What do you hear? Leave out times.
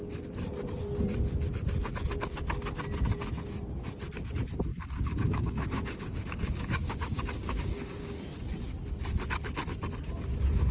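Cloth rubbed by hand over a motorbike tyre's rubber sidewall, working in tyre-blackening dressing: a quick scratchy rubbing of many short strokes.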